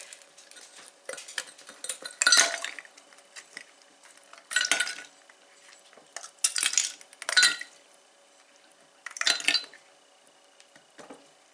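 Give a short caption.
Small round ice cubes clinking against a glass measuring cup in a series of separate sharp clinks and short rattles, several leaving a brief ringing tone.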